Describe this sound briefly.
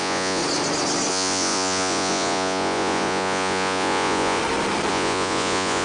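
Go-kart engine running hard through a lap, its pitch rising and falling with the throttle, with the tyres squealing in short bursts through the corners, heard from a camera mounted on the kart.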